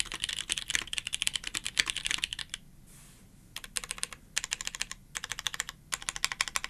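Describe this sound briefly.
Hex 3cv2 mechanical keyboard with Cherry MX Clear tactile switches, plateless, with GMK Norse keycaps, being typed on fast and continuously.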